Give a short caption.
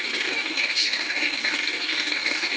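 Water pouring steadily from a tap in a thin stream, splashing into a tiled tank full of water.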